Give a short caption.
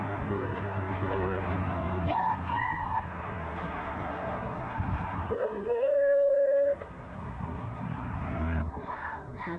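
A small kiddie train ride running.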